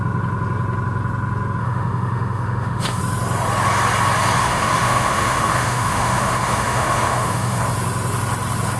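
Airbrush compressor running with a steady hum. About two and a half seconds in, the airbrush's hiss of air and gloss varnish spray starts up and carries on.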